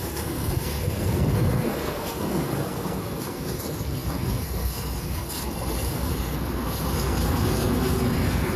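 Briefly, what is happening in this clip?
High-pressure water jet from a pressure-washer wand spraying a muddy tractor's rear wheel, hitch linkage and fender: a steady hissing spray of water spattering on metal and tyre rubber.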